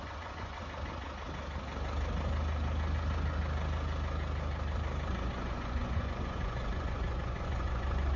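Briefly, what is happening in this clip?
Farm tractor engine running at a steady idle as the tractor is driven out.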